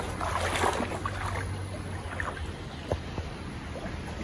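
Water sloshing and splashing as hands work in a shallow stream. There are small splashes in the first second or so, then lighter trickling.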